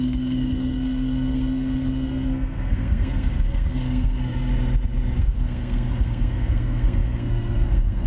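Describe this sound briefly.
1995 BMW E36 M3's straight-six running steadily, heard right at the twin tailpipes through the stock muffler with its packing taken out and the catalytic converter and resonator removed. The pitch drifts gently up and down a few times.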